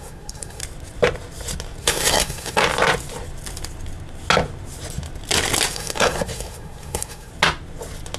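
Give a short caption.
A deck of tarot cards shuffled by hand.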